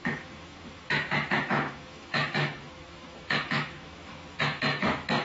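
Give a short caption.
A plastic wood-glue bottle being squeezed and dabbed onto pine boards.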